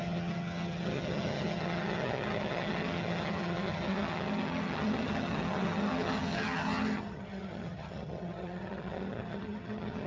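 Peugeot 205 1.9 GTI rally car's four-cylinder engine revving hard, its pitch rising and falling, as it approaches and passes close by, loudest about six and a half seconds in, then dropping off suddenly to a quieter steady drone.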